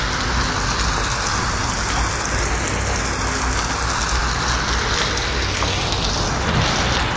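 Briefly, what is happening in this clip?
Gentle rain falling steadily on forest leaves.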